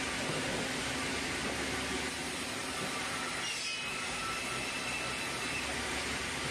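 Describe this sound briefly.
Sawmill band saw ripping red meranti boards into planks: a steady, loud cutting noise.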